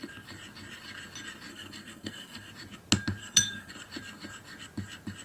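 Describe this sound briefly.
A small metal spoon stirring thick toothpaste in a glass bowl, scraping against the bottom.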